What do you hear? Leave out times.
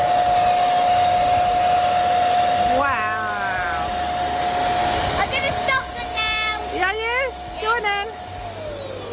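ZURU electric party pump running with a steady whine as it blows up a batch of self-sealing Bunch O Balloons.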